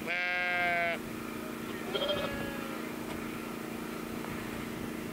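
A sheep bleating once, a call of about a second just after the start, with a fainter call about one and a half seconds in.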